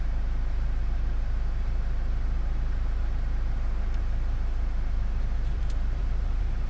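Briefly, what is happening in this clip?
Steady low rumble with an even hiss inside a car cabin.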